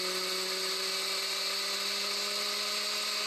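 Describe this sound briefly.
Countertop blender with a glass jar running continuously, smashing a load of large crystals into fine powder.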